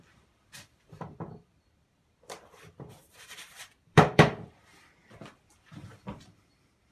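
A hand sticking a sticker onto a hardboard panel in a pallet-slat frame: light rustling and taps, then two solid thumps about four seconds in as the palm presses the sticker flat against the board.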